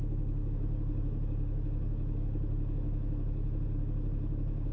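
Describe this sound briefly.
Tanker truck's diesel engine and road noise heard from inside the cab while driving.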